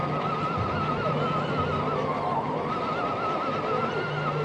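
Electric motor and gear drive of a Cross RC scale crawler whining as it drives, the pitch wavering up and down, over steady background noise of a large hall.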